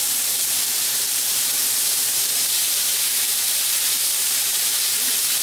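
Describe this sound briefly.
Pork chops sizzling steadily on a hot stovetop griddle as more are laid down, with a steady low hum from a kitchen extractor fan underneath.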